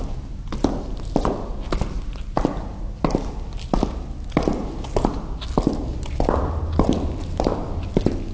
Vinag, tunnel cellar, Maribor - walking, with clogs